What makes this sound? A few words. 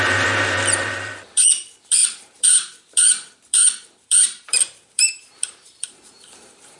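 lathe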